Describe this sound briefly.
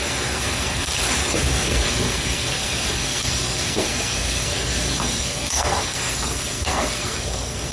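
Water bubbling at a rolling boil in a frying pan as pieces of cut squid are added to blanch, with a few sharp clicks and knocks.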